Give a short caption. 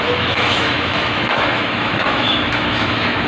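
A puppy playing with a rubber toy on a tiled floor: a scattering of irregular knocks and slaps as the toy and paws hit the tiles, about seven in all.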